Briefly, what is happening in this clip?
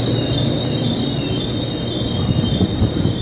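DB Intercity coaches and their class 101 electric locomotive rolling past a platform, with steady rolling noise from wheels on rails.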